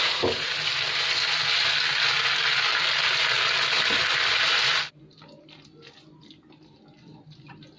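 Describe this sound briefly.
Spaghetti tossed in a pan, with scattered clinks and scrapes of the serving utensil against the pan.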